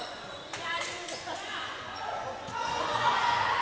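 Basketball bouncing a few times on a wooden gym floor, short knocks in the first half or so, over voices of players and onlookers.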